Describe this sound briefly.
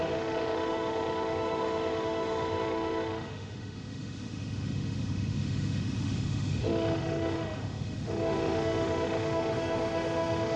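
Norfolk Southern diesel freight locomotive approaching, its rumble growing steadily louder.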